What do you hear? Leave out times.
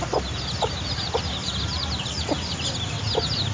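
A flock of chicks peeping constantly in short, high, falling cheeps while a mother hen clucks low, with scattered sharp clicks and rustles as the hen and chicks scratch and peck through dry leaf litter for worms.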